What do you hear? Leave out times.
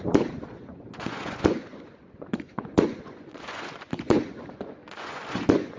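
Consumer fireworks cake (a multi-shot battery, the Piromax Hydra) firing aerial shells one after another.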